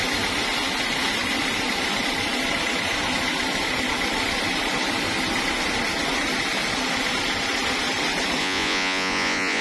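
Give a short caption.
Sawmill band saw running steadily and sawing through a teak log, a constant machine noise with a high whine.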